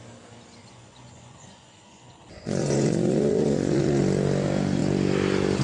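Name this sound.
engine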